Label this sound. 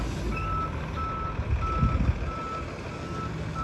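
backup alarm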